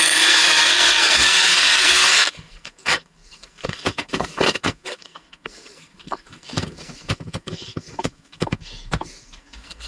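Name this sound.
cordless drill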